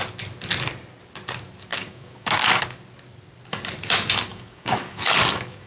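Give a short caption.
Thin clear plastic packaging crinkling and crackling in irregular bursts as it is handled and pulled off small plastic hair clips.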